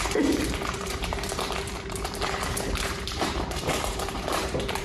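A plastic blind-bag packet crinkling and rustling in a child's hands, in short irregular crackles.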